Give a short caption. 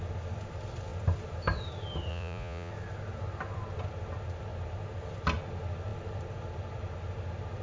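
Minced garlic sizzling in a little oil in a non-stick frying pan, stirred with a wooden spatula that scrapes and taps against the pan at irregular moments.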